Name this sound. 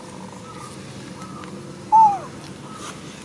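monkey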